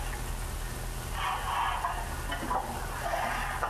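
Pause in a lecture recording: steady recording hiss with a low mains hum, and a faint muffled murmur a couple of times in the middle.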